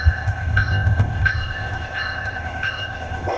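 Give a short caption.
Diesel freight locomotives passing close by with a heavy, steady engine rumble, while a level-crossing warning bell rings in a fast, even repeat.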